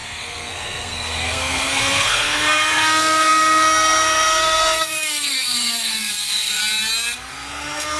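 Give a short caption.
Dremel rotary tool with an abrasive cut-off wheel grinding through a metal stop on a floppy drive chassis.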